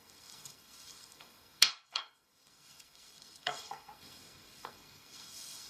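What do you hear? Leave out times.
Wooden slats and panels of a folding table being handled and fitted together.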